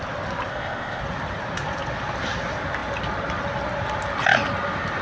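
Mute swan giving one short, loud call about three-quarters of the way through, over faint steady background hiss.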